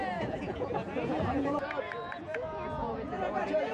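Spectators chattering, several voices overlapping, with a few short sharp knocks in the middle.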